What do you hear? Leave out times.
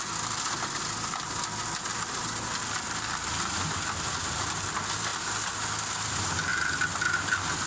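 Tractor engine running steadily under load while a Kellfri WKL180 flail mower head chops through willow brush and tall grass, a dense steady cutting noise over the engine.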